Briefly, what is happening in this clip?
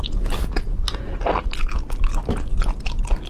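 Close-miked ASMR eating: a person biting and chewing pieces of saucy braised food, with many short crunches and clicks.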